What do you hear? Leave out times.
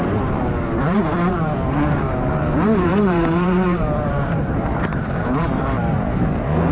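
Motocross bike engine revving hard, its pitch climbing and dropping again and again as the throttle is worked.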